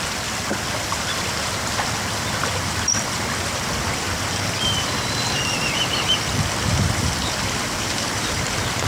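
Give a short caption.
Steady rush of flowing stream water.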